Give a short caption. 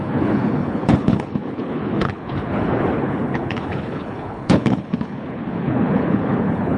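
Aerial fireworks display.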